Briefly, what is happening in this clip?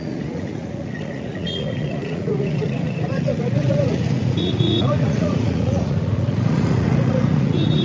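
Ground fountain fireworks hissing as they spray sparks.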